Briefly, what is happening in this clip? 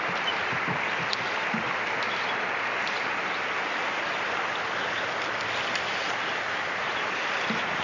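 Steady rushing of moving river water, an even hiss with a few faint ticks.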